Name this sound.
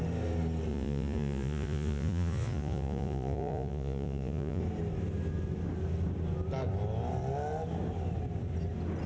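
motorcycle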